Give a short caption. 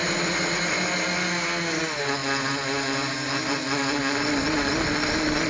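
Home-built quadcopter's electric motors and propellers whining in flight, heard up close from a camera on the quad itself; the pitch rises and falls several times as the throttle changes. The propellers are not yet balanced. A steady high-pitched tone runs underneath.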